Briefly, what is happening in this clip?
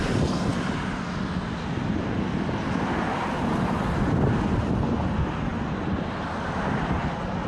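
Road traffic: cars driving past one after another, tyre and engine noise swelling and fading as each goes by, over a steady low hum of traffic.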